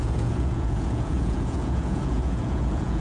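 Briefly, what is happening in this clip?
Steady low rumble of a moving "Moskva" river passenger boat: engine drone mixed with wash and wind noise.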